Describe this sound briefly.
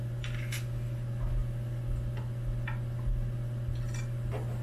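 Small metal hardware, M3 screws and T-nuts, clicking and clinking in scattered light ticks as it is handled in a plastic bag, over a steady low hum.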